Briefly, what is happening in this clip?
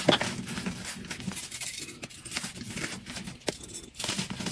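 Dried, pasted gym chalk blocks crushed and crumbled by hand: crisp crunching and crackling with many sharp snaps.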